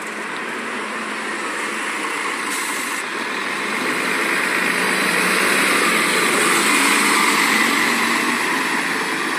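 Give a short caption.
City bus passing close by and driving away.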